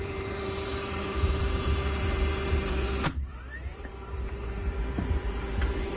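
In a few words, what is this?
nail gun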